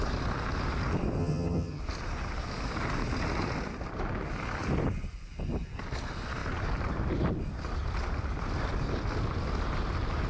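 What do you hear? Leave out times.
Wind buffeting a helmet-mounted action-camera microphone, mixed with the rumble of mountain bike tyres on dry dirt at high speed.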